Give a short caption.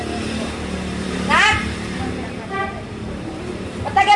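A motor vehicle passing on a street, its engine and road noise swelling and fading away.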